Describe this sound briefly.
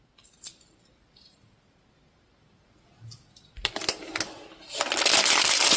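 Clear plastic wrapper crinkling and tearing as it is pulled off a tomato-shaped squishy toy.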